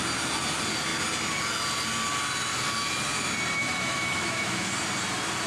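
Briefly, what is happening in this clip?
Handheld electric polisher running steadily with its pad pressed on a painted RV side panel: a steady motor whine over a hiss.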